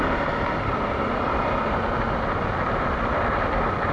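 Kawasaki Versys-X 300's parallel-twin engine running steadily as the motorcycle rides along a dirt road, heard from a helmet-mounted camera with road noise.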